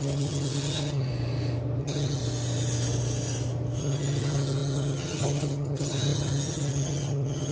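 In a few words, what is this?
whetstone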